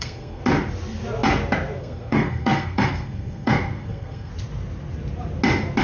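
Meat cleaver chopping beef on a wooden log chopping block: a run of sharp chops, often two or three in quick succession, with a pause of about two seconds past the middle.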